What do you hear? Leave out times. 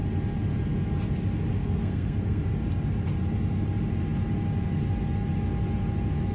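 Boeing 777-300ER's GE90 jet engines heard from the cabin, spooling up to high thrust.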